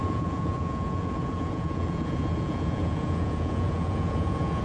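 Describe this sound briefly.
AH-1Z Viper attack helicopter heard from inside the cockpit in flight: the steady, loud noise of its twin turboshaft engines and main rotor, with a low rumble and a steady high whine.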